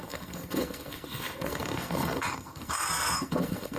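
Cardboard toy packaging being handled and pulled apart: scattered knocks and rustles, with a louder rasping scrape about three seconds in.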